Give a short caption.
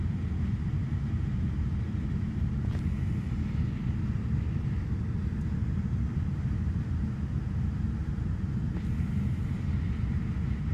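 Steady low drone of a Fokker 50's twin turboprop engines and propellers, heard inside the passenger cabin, with a faint steady hum above it.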